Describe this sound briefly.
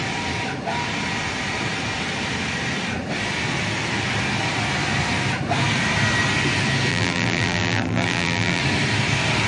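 Large-format inkjet printer printing onto vinyl film, its print-head carriage sweeping back and forth with a steady mechanical run.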